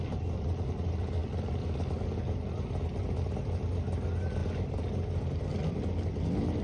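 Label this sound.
car engine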